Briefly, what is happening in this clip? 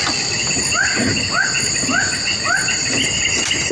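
Crickets and other insects chirring steadily at a high pitch, with a few runs of three or four short, falling chirps.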